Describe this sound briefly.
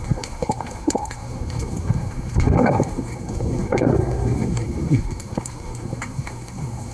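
Water sloshing and gurgling around a camera in the sea during a spearfishing dive.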